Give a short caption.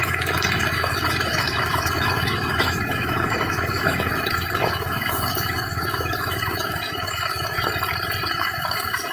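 Water spraying steadily from a small leak in a black plastic water pipe, with a few faint clicks.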